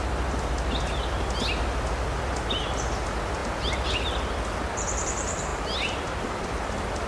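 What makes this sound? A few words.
bird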